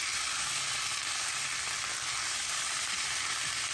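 Minced mutton sizzling steadily in hot sunflower oil with browned onions in a frying pan, moved about with a wooden spatula.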